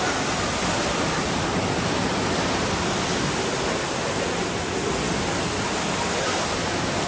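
Steady rush of water falling from an indoor water feature into a pool below.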